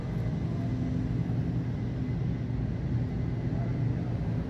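Steady low hum of a large indoor hall's air conditioning, even throughout with a faint high whine above it.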